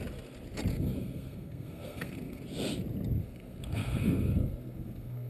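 Wooden dog sled's runners sliding and scraping over packed snow and ice, an uneven rumbling hiss that swells and fades as the sled is pulled along. A low steady hum comes in about two thirds of the way through.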